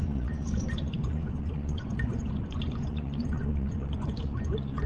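A piece of dry ice bubbling in water in a glass graduated cylinder: a dense, irregular run of small bubbling pops as the solid CO2 sublimes into gas, over a steady low room hum.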